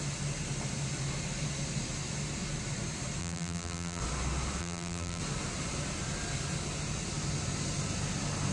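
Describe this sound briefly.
Medical helicopter's turbine engines running on the ground: a steady high whine over a low hum.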